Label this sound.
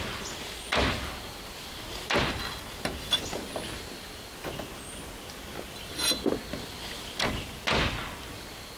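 knocking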